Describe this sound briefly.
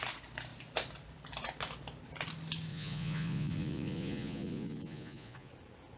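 Plastic zip bags of diamond painting drills crinkling as they are opened and handled, with many small clicks and patters as the little drills are tipped into a tray and into small plastic storage pots.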